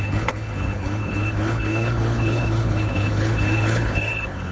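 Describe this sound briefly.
Snowmobile engine running with the reverse engaged.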